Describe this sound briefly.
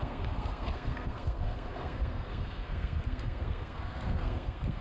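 Wind buffeting the microphone of a camera on a moving bicycle in city traffic, with car and bus engines passing close by.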